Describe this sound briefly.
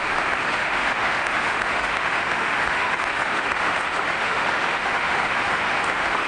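Audience applauding steadily: dense, continuous clapping from many hands.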